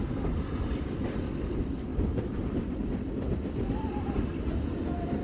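Meter-gauge train running along the track: a steady low rumble of wheels and carriages on the rails, with a sharp click near the end.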